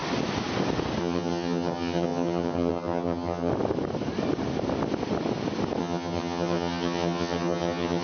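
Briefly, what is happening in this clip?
Ocean surf breaking on a beach, with wind buffeting the microphone in a steady, rough rush.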